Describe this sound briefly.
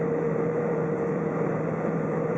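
Airbus A320 cabin noise during the approach to land: the engines and airflow make a steady drone, with a mid-pitched tone in it that fades and returns.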